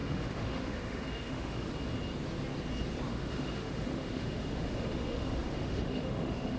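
Steady street traffic noise: car engines and tyres on the road, with a faint high tone that comes and goes.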